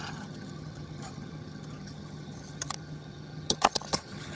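Several sharp clicks and knocks of hard plastic and metal being handled as a phone is set against a stereo microscope's eyepiece, loudest in a cluster about three and a half seconds in and once more near the end, over a steady low hum.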